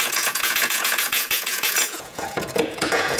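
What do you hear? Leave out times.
3/8-inch-drive socket ratchet clicking rapidly, stroke after stroke, as it turns a 17 mm bolt off a motorcycle muffler bracket.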